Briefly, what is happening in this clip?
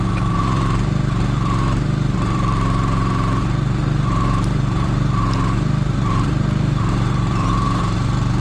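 Small engine running steadily to power a Kranman log loader's hydraulic crane as it is worked, with a higher whine that comes and goes as the boom moves.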